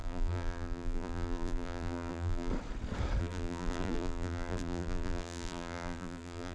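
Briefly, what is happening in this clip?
Mountain bike clattering over a loose, rocky trail: tyres crunching on rock and gravel, with a dense run of knocks and rattles from the bike and a low rumble.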